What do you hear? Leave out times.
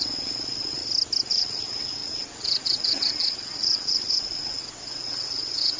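Insects chirping faintly, cricket-like.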